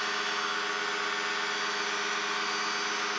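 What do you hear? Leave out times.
Challenger II ultralight's engine running steadily at climb power just after takeoff, an unbroken even drone heard in the cockpit.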